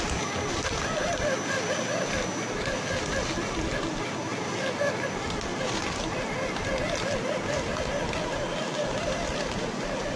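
Electric motor and gears of an Axial SCX10 radio-controlled scale crawler whining as it creeps up a tree trunk, with a few sharp clicks.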